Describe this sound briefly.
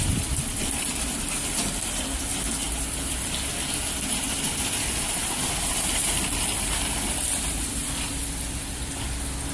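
Automatic gantry car wash running: a steady rush of water over a low, even machine hum.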